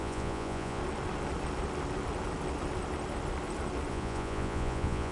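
Electric scooter riding along an asphalt road, its tyre rumbling steadily on the surface with a steady hum running through the noise.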